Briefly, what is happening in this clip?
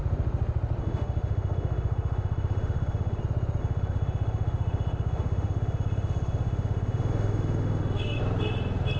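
Onboard sound of a Bajaj Dominar 400's single-cylinder engine running steadily at low road speed.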